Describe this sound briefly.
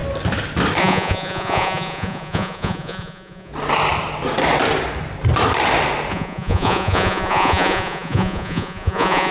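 Squash rally: the ball struck by rackets and smacking off the court walls.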